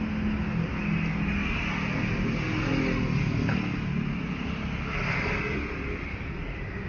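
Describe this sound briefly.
Road traffic: car engines running and passing.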